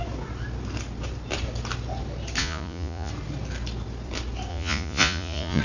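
Chewing and crunching of crab shell while eating crab curry by hand, with scattered sharp clicks, the loudest about five seconds in.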